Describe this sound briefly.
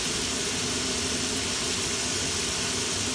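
Steady hiss with a low hum underneath from a stovetop pan of squid rings, tomato and shallots cooking, with no stirring or clatter.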